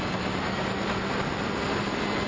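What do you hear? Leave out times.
Racing kart's two-stroke engine heard from onboard while lapping, running hard throughout.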